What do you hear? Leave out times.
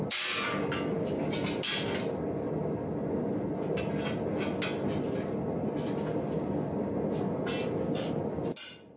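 Light hammer taps on a small chisel cutting rope-like detail into the rib of a steel breastplate held on a stake, struck in irregular runs of quick taps with pauses between.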